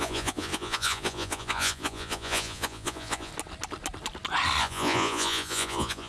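Close-up chewing and lip-smacking of a person eating roast chicken: rapid, irregular wet mouth clicks, with a brief noisy breath about two-thirds of the way through.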